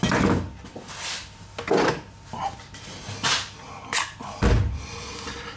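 Metal hand tools being handled on a workbench, with a rasp put down and a knife picked up: a series of separate knocks and clatters, with a heavier thud about three-quarters of the way in.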